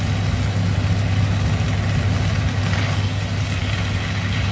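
Steady low hum of a running kitchen appliance, with quiet tossing of stir-fried noodles and cabbage with metal tongs in a non-stick pan.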